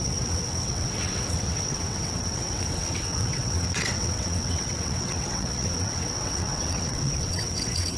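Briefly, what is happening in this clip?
A cat eating dry kibble from a bowl.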